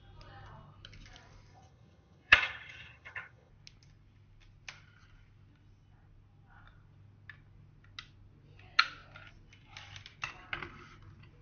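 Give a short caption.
Handling noise of a small plastic LED desk lamp and its USB cable: scattered sharp clicks and knocks with brief rustling as the cable is unwound and plugged into the plastic base.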